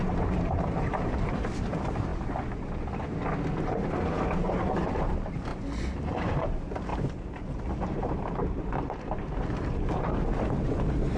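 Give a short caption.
Jeep Grand Cherokee WJ crawling along a rough gravel trail, heard from inside the cabin: a steady low engine and drivetrain rumble, with frequent short knocks and rattles as the tyres go over the bumpy track. The engine note swells a little at times.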